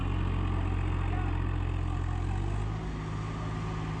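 Two diesel tractor engines, a New Holland 3630 and a Swaraj 855 FE, running at a steady idle; the engine note shifts about three seconds in.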